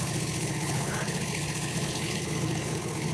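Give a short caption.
Industrial banana-blossom slicer running steadily, its motor and stainless-steel blades giving a low hum with a fast, even pulse. It is set slow to cut thinner shreds.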